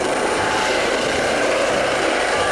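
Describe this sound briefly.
Eurocopter EC135 air ambulance helicopter hovering low, its rotor and twin turbines making a steady dense rushing noise with a high whine on top.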